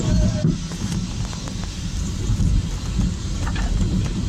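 A railway brake van rolling along the track: a steady low rumble with scattered crackles, and one short louder knock under a second in.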